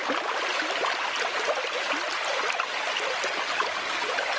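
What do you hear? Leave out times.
Shallow forest stream flowing over rocks: a steady babble of running water full of small gurgles.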